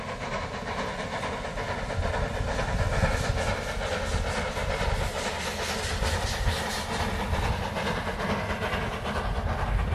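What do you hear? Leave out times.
A narrow-gauge steam train running past with its coaches. The sound is loud and steady.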